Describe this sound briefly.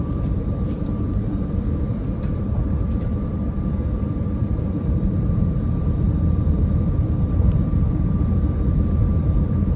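SEPTA electric commuter train running at speed, heard from the cab: a steady low rumble of wheels on rail with a thin, steady whine throughout.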